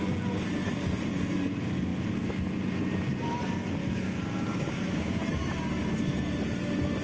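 Engine of a motorised outrigger boat running steadily under way, with water rushing and splashing against the hull and outrigger floats.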